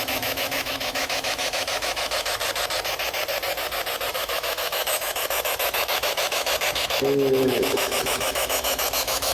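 Spirit box radio sweeping through stations: a rasping hiss chopped into rapid, even pulses several times a second. About seven seconds in, a brief snatch of a voice comes through, the loudest moment.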